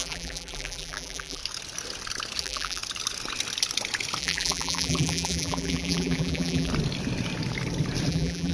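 Light rain pattering and dripping, heard as many scattered small ticks. From about halfway in, wind rumbles on the microphone.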